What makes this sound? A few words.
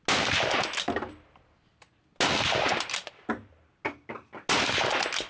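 rifle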